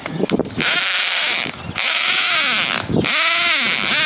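Cordless drill driving a small auger bit into dry, hard planting-hole soil, run in several short bursts with a gritty grinding and the motor's whine rising and falling in pitch as the trigger is squeezed and the bit bites and slows.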